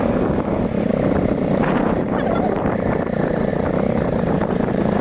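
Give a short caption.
Royal Enfield Himalayan motorcycle's single-cylinder engine running at a steady cruise while riding, mixed with an even rush of road noise.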